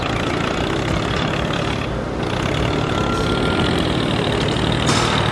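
Miniature toy tractor's small motor running steadily as it drives a drill bit into rock, with a thin whine that comes and goes.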